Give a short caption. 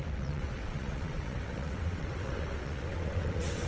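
Busy city street traffic: a steady rumble of car, truck and bus engines and tyres on the road below.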